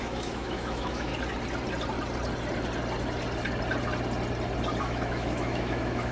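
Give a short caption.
Home fish aquarium's water circulating steadily: trickling and splashing with small scattered drips, over a low steady hum.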